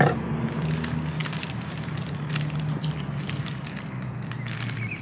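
Crinkling and crackling of plastic packaging as a cut of beef prime rib is taken out and handled: many irregular sharp crackles, with a faint steady low hum underneath.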